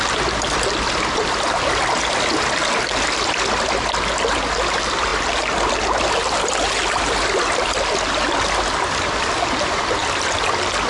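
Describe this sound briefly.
Fast-flowing river water rushing steadily, with a couple of faint ticks.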